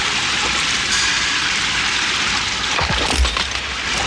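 Steady hissing background, then a few sharp metallic clicks and knocks about three seconds in and another near the end, from a pump-action shotgun being handled.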